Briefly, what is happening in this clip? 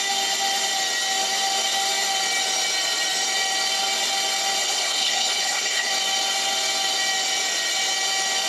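Starter motor of a BMW M70 5.0-litre V12 cranking the engine on battery power alone, with no fuel or ignition, so the engine turns over without firing. It is a steady whir with several held tones.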